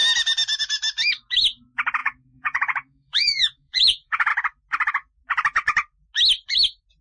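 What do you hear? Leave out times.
Female greater green leafbird calling.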